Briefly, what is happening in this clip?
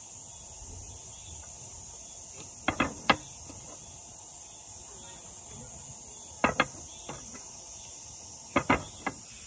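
Steady high-pitched insect drone, broken by scattered sharp knocks and clacks of tent-stake hammers, a steel Snow Peak peg hammer and a brass-headed, wooden-handled MSR stake hammer, being handled and set down on a slatted wooden table.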